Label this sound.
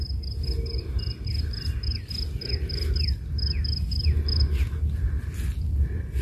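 cricket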